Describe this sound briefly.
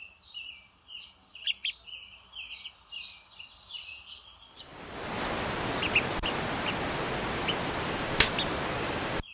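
Songbirds chirping in a quick series of short, repeated calls.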